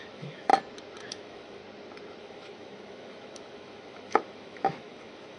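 A few sharp plastic clicks and taps from handling the opened PIR sensor's plastic housing and circuit board: one under a second in and two close together about four and a half seconds in, over faint steady hiss.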